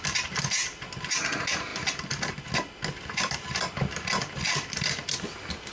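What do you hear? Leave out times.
Precision screwdriver turning out a small screw.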